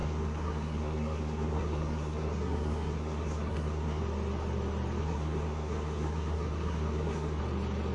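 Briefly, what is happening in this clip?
Tal pitha batter balls deep-frying in mustard oil, a steady even sizzle, under a steady low hum that is the loudest part of the sound.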